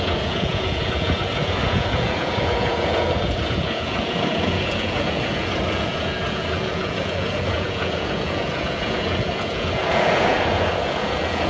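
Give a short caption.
A 2 m³, 380-watt electric feed mixer running, its vertical auger churning chopped straw in the tub: a steady machine hum with straw rustling.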